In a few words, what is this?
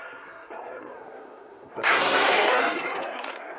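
rifle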